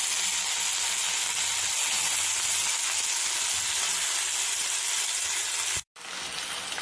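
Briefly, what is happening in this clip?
Whole masala-coated chicken, already cooked, sizzling steadily as it fries in hot oil in a pan to brown its outside.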